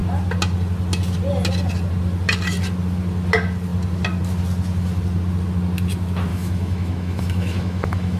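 Steel spoon stirring and spreading a thick milk mixture over fried bread in a steel tray, with scattered clinks and scrapes of metal on metal, the sharpest about three and a half seconds in. A steady low hum runs underneath.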